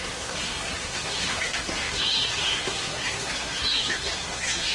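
Steady outdoor background hiss with a few short bird chirps scattered through it.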